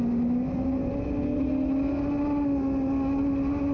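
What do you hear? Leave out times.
Middleweight superbike's engine running hard at high revs under racing load.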